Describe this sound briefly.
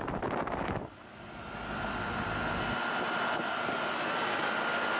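Goodman air-conditioning condenser running, its compressor and fan giving a steady noise with a faint steady tone; the compressor is running on a newly fitted 35/5 dual run capacitor.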